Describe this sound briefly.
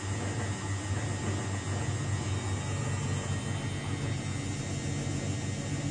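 Luxor WM 1042 front-loading washing machine in its spin cycle with an unbalanced load: a steady motor hum and drum whir.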